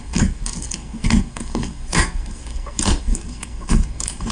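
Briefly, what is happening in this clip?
Slime filled with beads being pressed, poked and stretched by hand.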